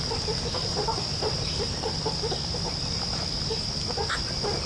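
Muscovy ducks pecking and nibbling feed off the grass: soft, quick, irregular clicks, with one sharper click near the end, over a steady high insect drone.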